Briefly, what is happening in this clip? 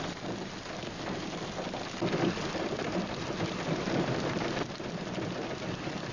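Heavy rain mixed with hail falling on the ground and splashing into standing water: a steady, dense hiss of the downpour.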